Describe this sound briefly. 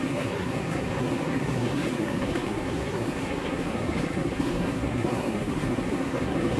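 Konark Express passenger train running on the line, heard on board: a steady low hum and rumble of the moving train, with faint scattered clicks from the track.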